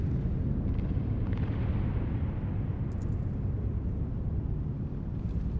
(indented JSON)
{
  "title": "Teufelsberg NSA Listening Post (ruin) - tower radome interior",
  "latitude": "52.50",
  "longitude": "13.24",
  "altitude": "114",
  "timezone": "GMT+1"
}